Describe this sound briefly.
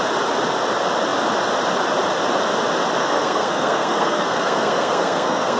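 Shallow rocky stream rushing over and between boulders in small rapids: a steady, unbroken rush of water.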